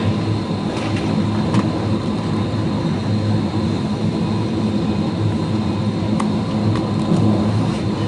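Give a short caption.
Steady low hum and rumble of supermarket refrigerated display cases, with a faint steady whine above it and a few faint clicks.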